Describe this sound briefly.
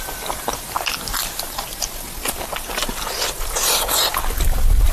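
Close-up eating sounds of a person eating rice and chicken curry by hand: wet chewing, lip smacks and small crunchy bites, many short clicks.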